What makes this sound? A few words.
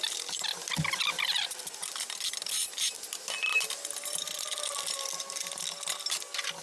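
metal clinking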